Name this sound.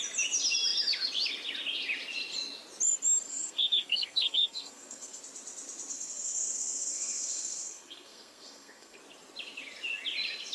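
birds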